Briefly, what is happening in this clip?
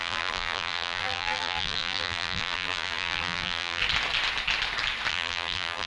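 Audience and people on stage applauding, a dense, steady clatter of many hands clapping, with a few voices faintly mixed in.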